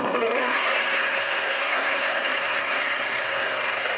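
Spindle drive of a Supermax YCM-16VS milling machine, a Bridgeport-type knee mill, switched on in forward. It comes up to speed in the first half second and then runs steadily with a loud, rough mechanical noise. The noise comes from a fault in the spindle gearing or timing belt that the owner cannot identify.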